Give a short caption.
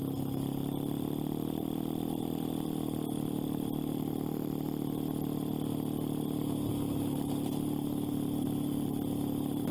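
Motorcycle engine running at a steady road speed, its note dipping and rising slightly a couple of times.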